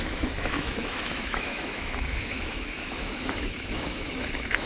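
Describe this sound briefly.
Mountain bike riding down a dirt trail: wind on the microphone and the tyres rolling over the ground, with scattered small ticks.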